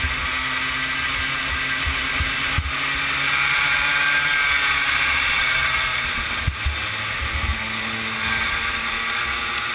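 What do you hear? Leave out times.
Kid kart's small engine heard from onboard at racing speed, its pitch rising and falling as the kart speeds up and slows, over a low buffeting rumble of wind on the microphone. A few sharp knocks cut in now and then.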